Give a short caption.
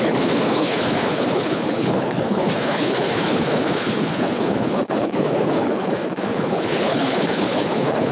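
Small Mediterranean waves breaking and washing up a sandy beach.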